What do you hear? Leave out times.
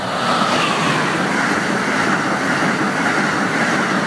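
High-speed train passing at speed.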